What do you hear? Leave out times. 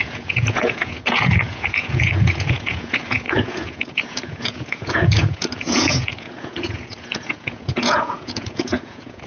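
Carrera Hellcat mountain bike rattling over a rough trail.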